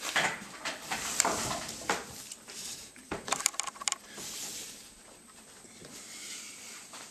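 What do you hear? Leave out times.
Wooden tube-radio cabinet being turned around and shifted on a cloth-covered table: irregular scraping and knocking as it is handled.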